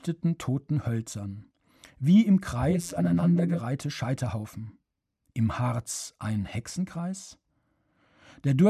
bei sorge - ring der erinnerung
Produktion: Deutschlandradio Kultur/Norddeutscher Rundfunk 2009
8 August 2009